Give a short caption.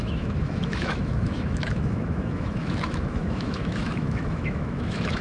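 Small waves of a calm sea lapping at the shoreline: a steady low wash with many little splashes.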